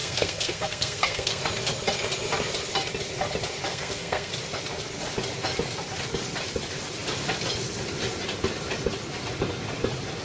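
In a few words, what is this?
steam train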